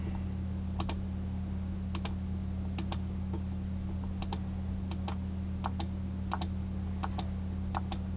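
Computer mouse clicking, irregularly, a single click or a quick pair about once a second, over a steady low electrical hum.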